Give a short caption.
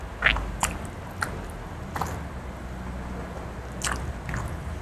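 Close-miked mouth sounds of a man drinking from a plastic bottle: sips, swallows and lip smacks, heard as scattered sharp clicks.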